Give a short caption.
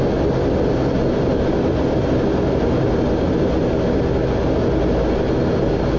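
ATR turboprop's engines and propellers heard from inside the cockpit as the aircraft rolls on the ground.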